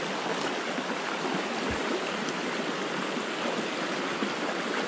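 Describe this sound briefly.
A small rocky river running steadily over a shallow riffle: a continuous rushing of water.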